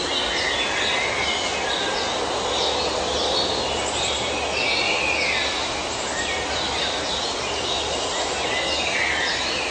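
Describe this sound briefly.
Nature ambience: many birds chirping and calling in short, overlapping phrases over a steady hiss of background noise.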